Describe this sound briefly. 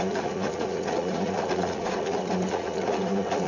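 Hoover Optima OPH714D washing machine tumbling wet laundry in its drum during the rinse: a steady motor hum with the rough, splashy sound of the load turning.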